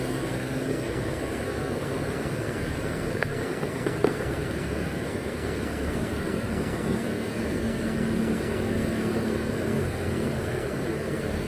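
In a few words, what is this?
vehicle engine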